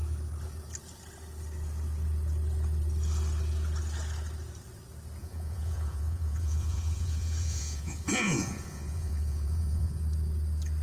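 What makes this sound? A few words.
throat clearing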